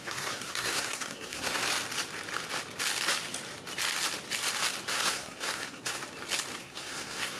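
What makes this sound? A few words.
dry leaves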